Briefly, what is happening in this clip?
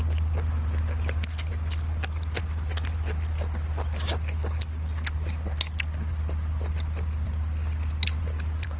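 Close-miked chewing and wet mouth clicks of someone eating, with many short sharp clicks scattered throughout. Underneath runs a steady low hum that slowly fades.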